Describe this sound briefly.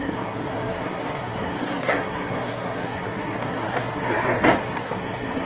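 Steady machine drone with a constant low hum, as from a running fan or pump in a workshop.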